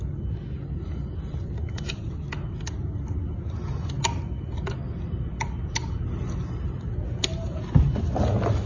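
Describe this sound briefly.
Hands fitting replacement seat runner strips onto a rowing machine's metal seat rail.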